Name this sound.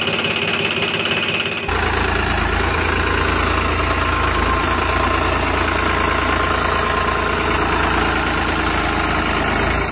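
tractor engine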